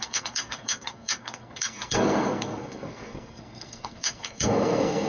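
Butane blow torch on a gas canister being worked and lit: a quick run of sharp clicks, then a gush of gas hiss about two seconds in that fades away. Near the end comes an igniter click, and the flame catches with a steady hiss.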